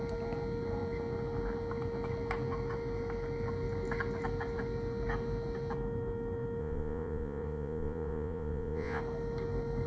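3D-printed miniature Whelen Hornet siren sounding a steady tone during its alert cycle, while its horn head rotates. A few faint clicks sound under it.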